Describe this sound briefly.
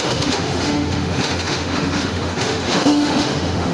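Hydraulic rock breaker on a Komatsu excavator hammering boulders: a continuous run of rapid blows over the excavator's steady diesel engine.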